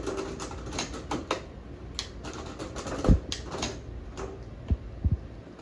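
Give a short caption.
Irregular sharp clicks and short bouts of light metal clatter and scraping from hand work on a bicycle, tools and parts being handled during a repair.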